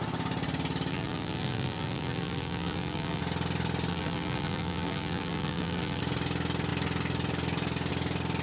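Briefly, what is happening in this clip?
Small fishing boat's engine running steadily under way.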